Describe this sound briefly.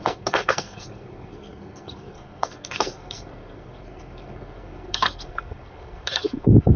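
Close-up eating sounds: chewing and mouth smacks mixed with scattered sharp clicks of a spoon and fingers against stainless steel bowls and a plate.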